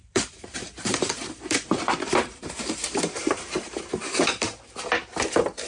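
Damned Designs Fenrir pocket knife, a D2-steel wharncliffe blade, slicing through a plastic milk or water jug: an irregular run of sharp crackling cuts and scrapes as the blade bites and drags through the plastic.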